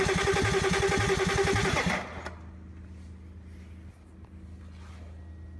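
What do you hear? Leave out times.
BMW S52 inline-six turning over on the starter motor without firing.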